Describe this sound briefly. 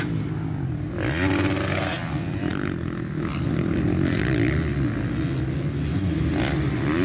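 Off-road racing dirt bike engines running hard, the pitch rising and falling continuously as the throttle opens and closes.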